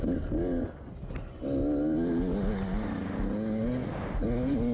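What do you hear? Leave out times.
Enduro dirt bike engine, close up from a helmet-mounted camera, revving up and dropping back again and again as the throttle is worked and gears are shifted along a twisting trail.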